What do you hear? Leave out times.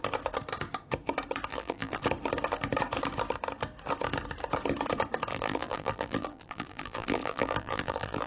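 Fast typing on a KBDFans NIU Mini 40% ortholinear keyboard with Zealios 67g tactile switches and DSA PBT keycaps.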